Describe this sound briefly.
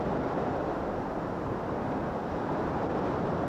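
Waves breaking and washing onto a sandy shore: a steady rush of surf that swells and eases gently.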